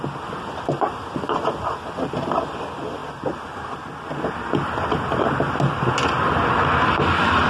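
Sharp, irregular plastic clicks and taps as a thin pry tool works the plastic push-pin rivets out of a Ford Freestar's plastic wiper cowl, about a dozen clicks in all. A rustling hiss builds up near the end.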